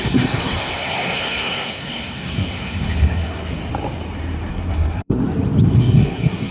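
BMX bike tyres rolling over a concrete skatepark, with wind noise on the microphone. After a sudden cut about five seconds in come several knocks and thuds of the bike on the ramp.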